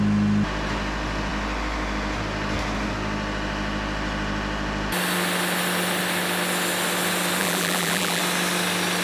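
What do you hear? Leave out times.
Wood-Mizer LT70 Super Wide portable sawmill running.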